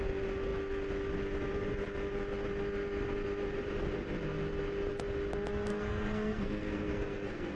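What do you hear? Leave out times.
BMW S1000RR inline-four engine running at highway speed, heard from the rider's seat with wind rush.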